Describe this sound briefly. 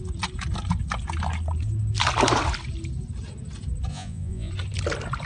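Hand-digging a hole in wet, clayey mud: repeated knocks and scrapes of a wooden stick and fingers in the soil.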